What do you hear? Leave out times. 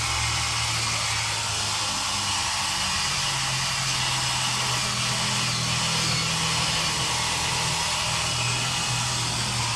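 A steady hiss, like a fan or the recorder's own noise, with a faint low hum underneath that shifts in pitch now and then.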